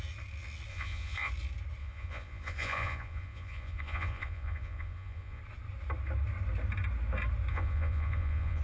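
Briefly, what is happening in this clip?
Steady low rumble of a Luhrs sportfishing boat running, with wind and water noise.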